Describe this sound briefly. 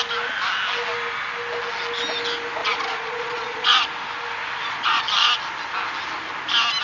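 A flock of wild geese honking.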